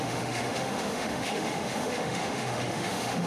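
Steady background hum and hiss with faint, evenly spaced ticks running through it.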